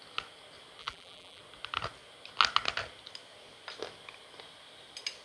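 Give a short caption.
Dry, crisp crunching as a hardened lump of slate-pencil paste is bitten and chewed close to the mouth.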